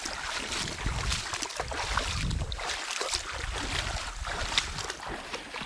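Wind buffeting the microphone in gusts, strongest about a second and a half and two and a half seconds in, over a steady rush of water.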